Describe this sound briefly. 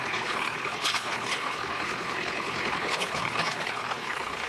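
Backhoe engine running while the bucket digs soil and roots, with the engine note shifting up and down several times as the hydraulics take load. A few sharp knocks and clunks from the bucket and boom sound over it.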